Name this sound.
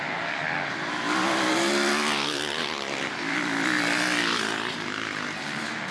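motorcycle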